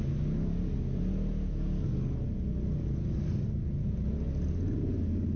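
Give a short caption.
Polaris RZR 1000 side-by-side's twin-cylinder engine running as it drives, its pitch rising and falling with the throttle.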